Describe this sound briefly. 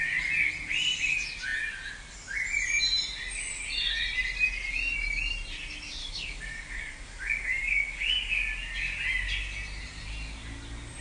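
Dawn chorus.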